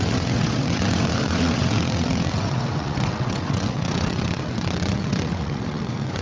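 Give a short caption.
Several riding lawn mower engines running together, a steady drone that rises and falls in pitch as the mowers rev and drive.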